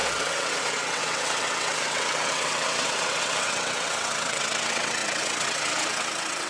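Walk-behind tractor's small single-cylinder engine running steadily as it tows a loaded trailer, a dense rattling engine noise.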